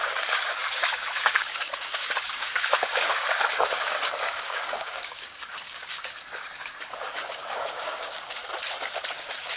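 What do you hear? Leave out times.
Water splashing and sloshing as African wild dogs wade and run through a shallow waterhole, in bursts that swell and fade.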